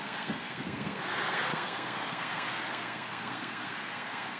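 Wind buffeting the microphone over a steady rush of road traffic, with a louder swell of noise about a second in.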